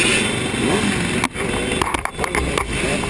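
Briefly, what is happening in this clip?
A pack of sport motorcycles riding at speed, with heavy wind rush over a helmet-mounted microphone.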